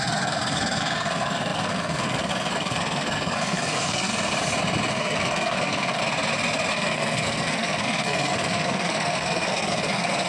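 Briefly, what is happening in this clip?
1907 Avery 18 horsepower undermounted steam traction engine working hard under load, pulling a plow, its running sound getting gradually louder as it comes closer.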